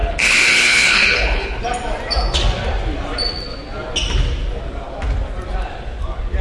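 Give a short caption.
Basketball being dribbled on a hardwood gym floor amid echoing crowd chatter and sneaker noise in a large hall.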